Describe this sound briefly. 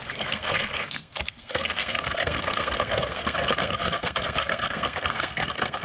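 Wooden pestle pounding rapidly in a large wooden mortar, mashing a wet red paste with quick, even strokes.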